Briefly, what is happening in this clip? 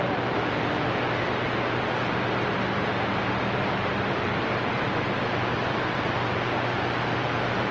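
Steady rushing static from a CB radio's speaker on receive on channel 28, with a faint low hum under it and no voice coming through. It is band noise on skip while the S-meter shows a weak incoming signal.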